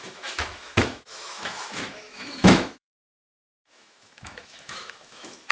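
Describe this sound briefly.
Hurried footsteps and knocks of someone running through a house.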